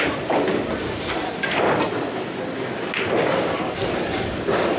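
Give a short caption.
Pool shot on a 9-ball table.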